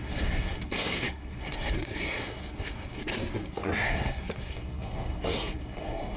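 Steel tire chain links clinking and scraping against each other and the tire as the chain's fastener is worked to take up another link. A sharp clink comes about three seconds in, and a few short breathing sounds fall between the clinks.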